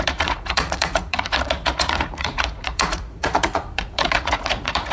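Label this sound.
keyboard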